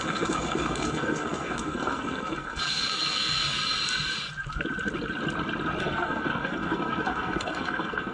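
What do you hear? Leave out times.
Scuba diver breathing through a regulator underwater.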